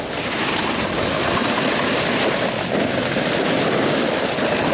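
Snowboard running over snow: a continuous rough scraping and rumbling from the board's base and edges.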